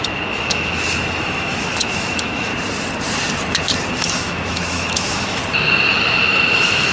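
F-15 fighter jet's twin engines idling: a steady high whine over a broad rumble. The whine grows louder about five and a half seconds in. A few faint clicks are scattered through.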